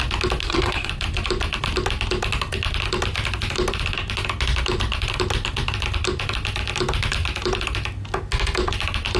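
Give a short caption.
Fast continuous typing on a RAMA KARA mechanical keyboard fitted with Neapolitan Ice Cream switches, lubed and filmed, and GMK keycaps: a dense stream of keystrokes broken by a few brief pauses.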